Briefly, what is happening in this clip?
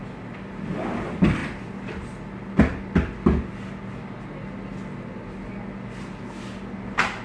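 Sofa-cum-bed being opened out: its wooden pull-out base and frame knock and thump into place, about nine separate knocks.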